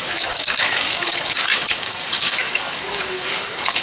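Liquid milk poured in a thin stream into a pot of mutton rezala gravy, splashing faintly with scattered small drips and ticks.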